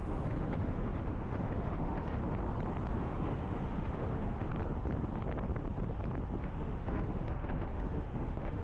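Wind rushing over the microphone of a mountain biker's camera while riding on the road, a steady loud buffeting with scattered small clicks.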